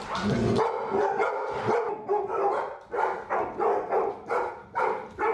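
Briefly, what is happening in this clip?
A retriever barking over and over.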